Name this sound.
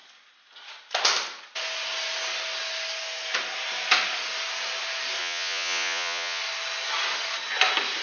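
vacuum cleaner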